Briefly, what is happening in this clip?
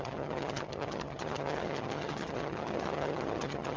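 Loud wind buffeting the microphone of a moving vehicle at road speed, a dense rushing and fluttering noise, with the vehicle's running and tyre noise mixed in.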